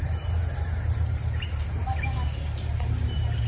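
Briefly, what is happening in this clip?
Rural countryside ambience: a steady high insect drone with many short bird chirps scattered through it, and a few longer animal calls at intervals, over a steady low rumble.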